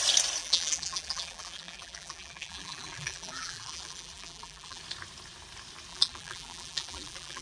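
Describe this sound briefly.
Stuffed bread unnakkaya, their shells dipped in water, deep-frying in hot oil in an aluminium kadai.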